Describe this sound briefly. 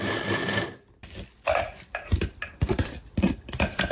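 Small electric food chopper mincing onion, its motor run in three pulses.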